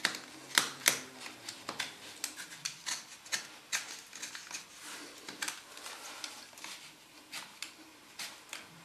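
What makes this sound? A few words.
utility knife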